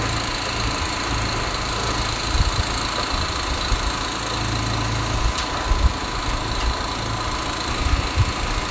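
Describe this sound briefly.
A steady low mechanical hum, like a motor or fan running, with a few light clicks and knocks from parts being handled.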